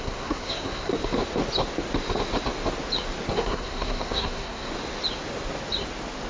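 Light clicks and taps of a screwdriver and small metal parts on the brush plate of a Johnson 90 hp outboard starter motor being taken apart, thickest in the first half. A bird gives a short falling chirp every second or so.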